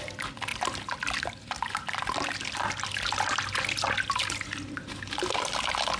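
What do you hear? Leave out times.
Dry sand-cement block crumbled by hand over a tub of water: gritty crumbling with chunks and grains splashing and plopping into the water.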